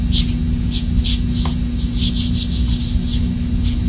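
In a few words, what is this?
paintbrush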